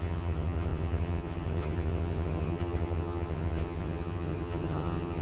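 A bus engine running close by amid street traffic, a steady low hum that grows louder about one and a half seconds in and holds.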